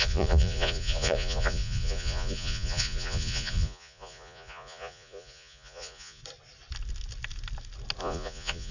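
Water sounds picked up by a camera held underwater: scattered sharp clicks and crackles over a low rumble of moving water. The rumble drops out for about three seconds midway, then returns.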